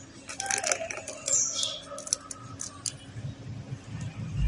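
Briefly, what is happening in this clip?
Alexandrine parakeet making faint soft chirps and clicks, quiet and scattered.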